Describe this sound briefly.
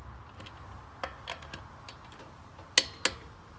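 Hand socket ratchet clicking in repeated short bursts of a few sharp clicks as wheel lug nuts are run down and tightened.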